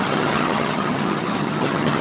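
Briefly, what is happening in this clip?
A mixed freight train's cars, tank cars, boxcars and covered hoppers, rolling steadily past close by: a continuous rumble of steel wheels on rail with rapid clicking over the rail joints.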